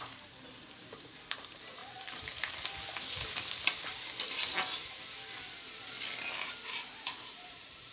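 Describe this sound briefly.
Dried onion-ring fryums sizzling as they deep-fry in hot oil in an aluminium kadai, a metal spoon stirring them and scraping and knocking against the pan.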